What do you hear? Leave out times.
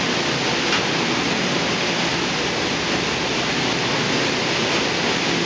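Steady, loud hissing roar of an oxygen-fed thermal lance (burning bar) burning through the slag tap hole of a copper converter, mixed with smelter noise.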